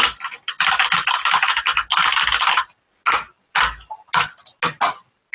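Typing on a computer keyboard: fast runs of keystrokes, with a handful of single key presses in the middle and another quick burst near the end.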